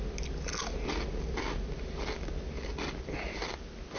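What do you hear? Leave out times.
A person chewing crunchy Flamin' Hot snacks close to the microphone.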